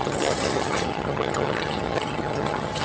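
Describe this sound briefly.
Close-up eating sounds: Maggi noodles being slurped and chewed.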